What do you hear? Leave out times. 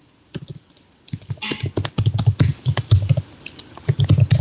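Typing on a computer keyboard: a few scattered keystrokes.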